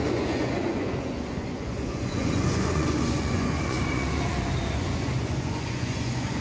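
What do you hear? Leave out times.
Double-stack intermodal freight cars rolling past close by: a steady rumble of steel wheels on the rails, with clanks and clicks from the cars passing over the rail joints and faint wheel squeal at times.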